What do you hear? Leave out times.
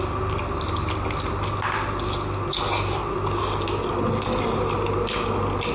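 Close-miked chewing of braised pork hock and rice, with frequent small wet clicks from the mouth. Under it runs a steady background noise that is put down to strong wind outside.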